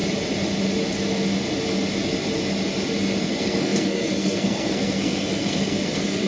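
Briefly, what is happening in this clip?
Steady whir of airport gate machinery: an even rushing noise over a low steady hum, with a few faint ticks.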